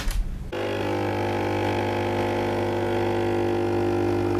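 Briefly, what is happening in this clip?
Two brief swishes.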